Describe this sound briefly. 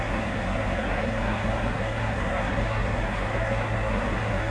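Aerial platform fire truck running steadily while its hydraulic boom and basket move, a constant mechanical drone with several held tones over a low hum.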